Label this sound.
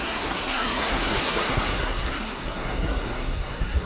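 ocean waves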